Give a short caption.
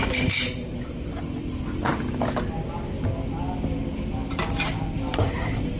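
Scattered knocks and clinks of kitchen things being handled on a wooden cutting board.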